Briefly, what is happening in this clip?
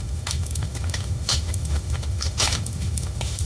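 Paper ephemera being handled.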